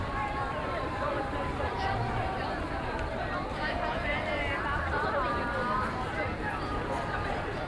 Ximending, Taipei City - soundwalk
walking from Ximen Station to Emei Street, Binaural recordings, Sony PCM D50 + Soundman OKM II